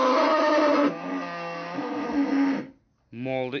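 A cow mooing in one long, low call that drops in pitch about a second in and stops near the three-second mark.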